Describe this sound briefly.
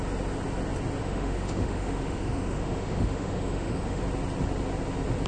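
Heavy rain drumming on a car's roof and windshield, heard from inside the cabin, with the steady low hum of the moving car underneath.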